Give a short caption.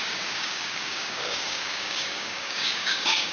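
Steady sizzling hiss of meat skewers cooking on a charcoal grill.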